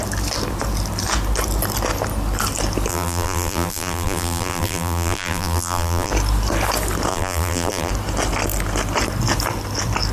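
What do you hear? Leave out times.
Close-miked chewing of a mouthful of cucumber-wrapped sushi roll, with many irregular crisp crunches and small mouth clicks.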